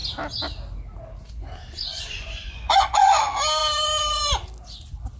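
A rooster crows once, about two and a half seconds in: a harsh start and then a long held note that breaks off. Soft clucking of hens comes before it.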